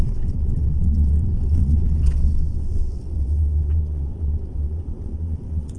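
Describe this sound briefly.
Low rumble of a car's engine and tyres heard from inside the cabin while driving through city streets.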